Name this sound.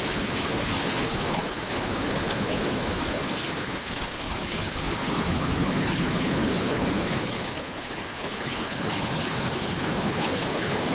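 ocean waves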